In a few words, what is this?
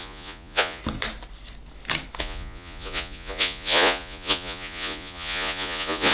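shrink wrap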